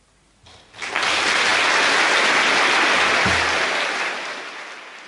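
Audience applause breaking out about half a second in, once the piece's last soft chord has died away, then fading out near the end.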